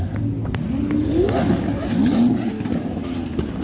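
Car engine revving, its pitch sweeping up twice in quick blips about a second apart, over a steady rumble of other idling engines.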